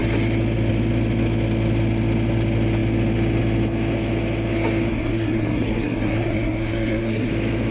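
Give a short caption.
An engine running steadily at a constant speed, with a few faint knocks over it.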